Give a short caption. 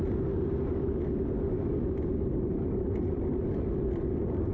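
Steady low rumble of wind and road noise on the microphone of a bicycle riding through city traffic, with many small clicks and rattles over it.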